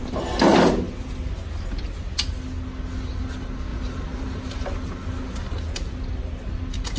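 A single loud gunshot about a second in, with a short echo. A faint steady hum follows, and a few light clicks come near the end.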